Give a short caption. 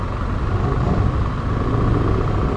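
BMW R1200GS boxer-twin motorcycle engine running at low speed in slow traffic, a steady low rumble with light road and wind noise.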